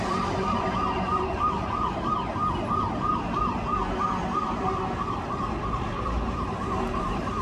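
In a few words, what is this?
siren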